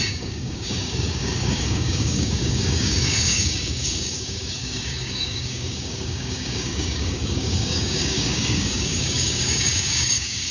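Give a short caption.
Freight cars rolling past at close range: a steady rumble of steel wheels on the rails, with a high-pitched wheel squeal that comes and goes.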